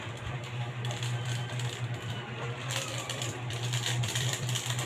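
Alugbati (Malabar spinach) leaves sizzling and crackling in a hot wok, the crackle getting denser and louder about halfway through, over a steady low hum.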